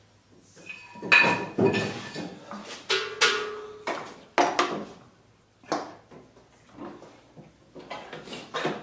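Clattering and knocking of hard objects as a table saw's power cord is pulled across the saw and plugged in: a run of separate knocks, a couple followed by a brief metallic ring.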